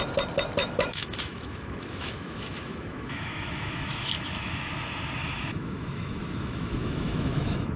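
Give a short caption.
Camp cooking at a propane camp stove over a steady rushing noise.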